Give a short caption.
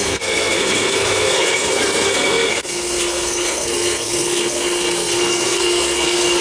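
Electric hand mixer running steadily, its beaters whipping egg whites into meringue in a stainless steel bowl.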